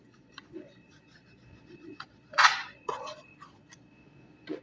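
Kitchen knife cutting the crusts off slices of white bread on a plastic cutting board: scattered light taps of the blade on the board, with one louder cutting scrape a little past halfway and a knock near the end.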